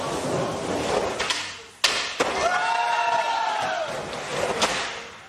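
Skateboard wheels rolling on a wooden mini ramp, with a few sharp knocks and thuds of the board on the wood, and people's voices calling out over it.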